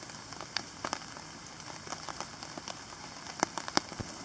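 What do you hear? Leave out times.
Rain pattering on a tarp: a steady hiss with irregular sharp ticks of individual drops.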